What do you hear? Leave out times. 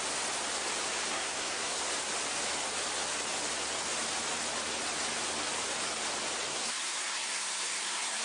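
Loud, steady rush of wind over an outside-mounted camera on an Aviat Husky in flight, with the low, steady drone of its engine and propeller underneath.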